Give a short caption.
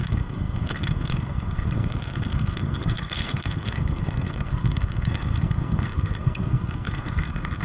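Scattered clicks and light knocks as spotlight heads are handled and clipped onto a metal spotlight rail.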